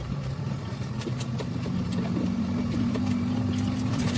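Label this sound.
truck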